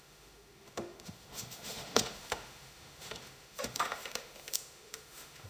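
Handling noise: a scattering of short knocks and clicks as objects are picked up and put down on a table, the sharpest about two seconds in.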